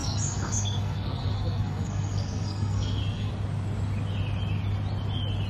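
Songbirds chirping and calling, a scatter of short high notes, some falling in pitch, over a steady low hum.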